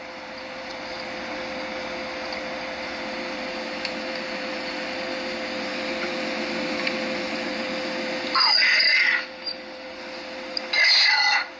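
Portable cassette recorder playing back a tape through its small speaker: steady tape hiss with a constant hum tone, then two short, loud, distorted bursts about eight and a half and eleven seconds in. The bursts are presented as a spirit voice (EVP) and captioned "Eu não você".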